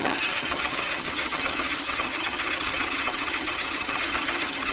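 Flat-belt-driven metal lathe coming up to speed and running steadily while the cutting tool turns down a piece of steel to diameter. A high steady whine joins the machine noise about a second in.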